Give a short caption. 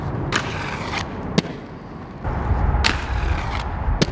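Inline skate wheels rolling on concrete, with a string of sharp clacks from the skates striking concrete, over a steady rumble of overpass traffic.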